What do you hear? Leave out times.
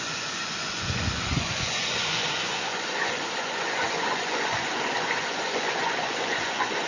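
Front-loading washing machine with water hissing steadily into the drum as it overfills, the sudsy water climbing up the door glass.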